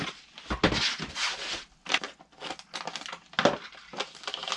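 A kraft-paper mailing envelope being torn open and crinkled by hand, then a small plastic bag rustling as it is pulled out: an irregular crackling with a few sharper, louder rips.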